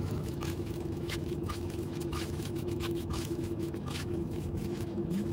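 Plastic spatula stirring raw sliced vegetables and peanut sauce in a stone mortar: faint, irregular scrapes and soft clicks against the stone, over a steady low hum.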